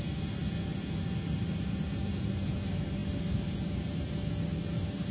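Steady low rumble of a container ship under way, heard on its open foredeck, with faint steady hums above it and wind on the microphone.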